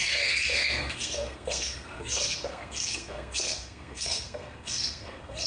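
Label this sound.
house sparrow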